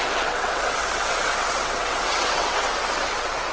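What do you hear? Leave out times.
Steady rushing hiss of downhill skiing, with skis sliding over packed snow and wind across the camcorder microphone.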